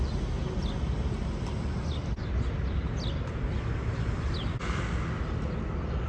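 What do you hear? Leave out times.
Outdoor ambience: a steady background rumble and hiss.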